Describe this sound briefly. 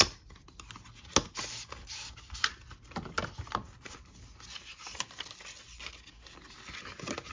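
Cardboard box and paper insert of a watch band being handled and opened: scattered rustles, scrapes and taps.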